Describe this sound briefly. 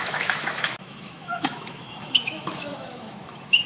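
Tennis ball struck by rackets in a rally.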